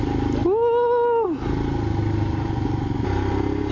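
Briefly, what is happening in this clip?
Royal Enfield Himalayan's air-cooled single-cylinder engine running steadily under way on a dirt lane, with wind rush over the microphone.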